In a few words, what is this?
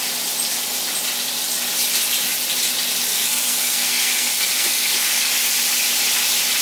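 frying steak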